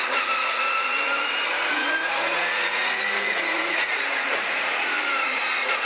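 Porsche 911 GT3 Cup race car's flat-six engine heard from inside the cabin, driven hard with the revs climbing and dropping repeatedly.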